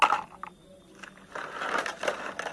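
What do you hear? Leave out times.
Plastic bag crinkling and hollow plastic toy dishes and utensils clattering as they are handled and set down, with sharp knocks scattered throughout.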